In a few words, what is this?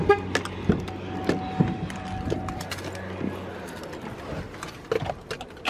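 car engine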